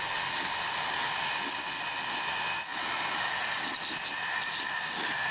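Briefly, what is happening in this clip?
Wood lathe running with a steady whine while a hand-held turning tool scrapes and cuts a spinning wooden spindle, a hissing shaving sound over the motor.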